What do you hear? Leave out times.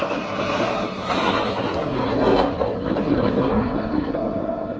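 Jet engine noise from a low pass by a formation of fighter jets.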